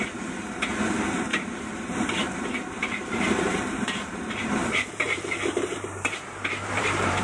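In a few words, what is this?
wok spatula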